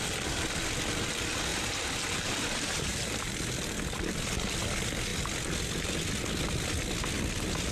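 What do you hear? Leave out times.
Mountain bike descending a forest trail: a steady rush of tyre and riding noise over grass and leaf litter, with irregular knocks and rattles from the bike over bumps.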